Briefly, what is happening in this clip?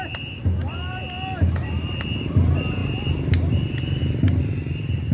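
Ngo longboat crew paddling in rhythm: sharp paddle knocks and splashes with each stroke, crew calls, and a high tone repeated in short pulses that keeps the stroke.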